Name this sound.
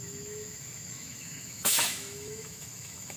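air rifle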